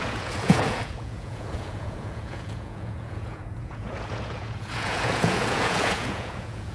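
Small waves splashing at the water's edge: a sharp slap about a second in and a longer wash from about five to six seconds, over a steady low wind rumble on the microphone.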